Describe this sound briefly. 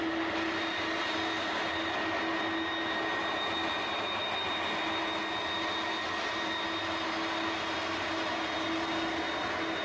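Airbus A330-302's twin General Electric CF6-80E1 turbofans running at low taxi power: a steady jet whine with a constant mid-pitched drone and thin high whistling tones.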